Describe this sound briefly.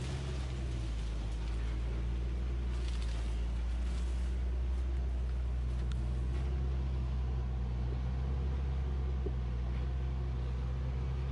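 Hoa Mai logging truck's diesel engine running at low revs with a steady drone, the truck crawling down a dirt forest track under a heavy load of acacia logs.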